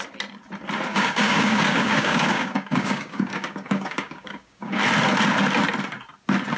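Felt-tip markers rattling and clattering inside a plastic Home Depot bucket as a hand rummages through them and the bucket is tipped and shaken, in two long stretches with a brief break about four and a half seconds in.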